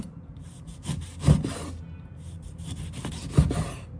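A cleaver slicing a lemon into thin rounds on a wooden cutting board: a few faint, separate knocks and scrapes as the blade cuts through and meets the board.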